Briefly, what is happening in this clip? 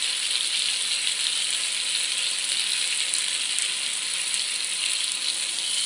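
Potato and eggplant pieces frying in spiced oil in a pot: a steady sizzle with fine crackling that grows slowly louder.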